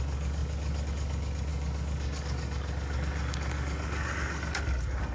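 Side-by-side utility buggy's engine running steadily as it drives across a field, a continuous low rumble. A single sharp click comes about four seconds in, and the sound drops away abruptly at the end.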